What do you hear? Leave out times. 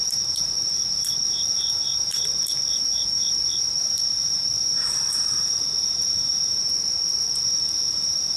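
Night insects trilling in a steady high-pitched drone.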